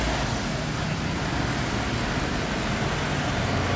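Road traffic noise with the low drone of a vehicle engine running close by, steady until it cuts off abruptly near the end.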